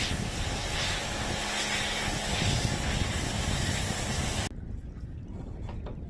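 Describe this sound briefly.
Electric anchor windlass hauling in the anchor chain.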